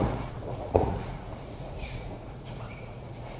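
Aikido breakfall on a padded mat: a thump and brushing as the body lands and rolls, a second sharp thud about half a second in, then quieter shuffling of bare feet and uniform as he gets back up.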